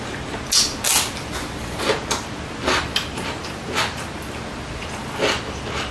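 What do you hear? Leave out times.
Crunching bites of a raw cucumber spear and chewing, close to the microphone.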